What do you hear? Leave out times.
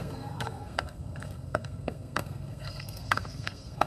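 Irregular sharp clicks and taps of wooden chopsticks against a plastic bowl and the rim of an aluminium pot as seasoning is scraped in and the fish is pushed around in the broth, over a low steady hum.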